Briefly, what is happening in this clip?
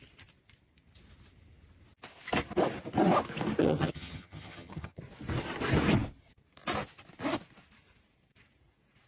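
Small plastic cosmetic cases being handled, with a series of sharp clicks and taps.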